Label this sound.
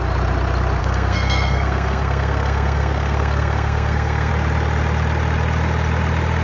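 truck engine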